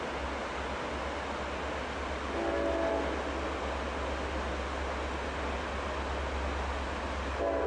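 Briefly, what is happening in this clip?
Steady rushing of river rapids.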